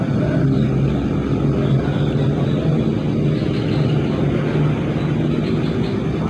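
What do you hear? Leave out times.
A steady low mechanical hum, a motor running with an unchanging droning tone.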